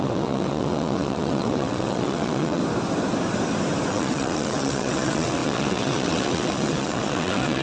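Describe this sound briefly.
Ocean surf washing onto a beach, with wind on the microphone.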